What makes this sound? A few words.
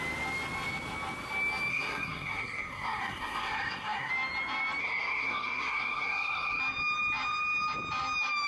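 fire truck siren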